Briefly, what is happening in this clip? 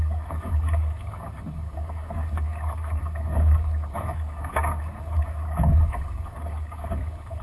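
Wind buffeting the microphone as a low, gusting rumble, over water washing and slapping along the hull of a Lightning sailboat under way, with a few sharp knocks or splashes.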